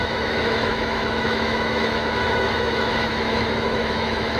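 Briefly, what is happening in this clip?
Steady mechanical hum from a berthed ferry's machinery: an even drone with several steady higher tones over it, running without change.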